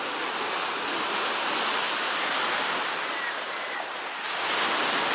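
Baltic Sea waves washing onto the shore: a steady rush of surf that swells a little near the end.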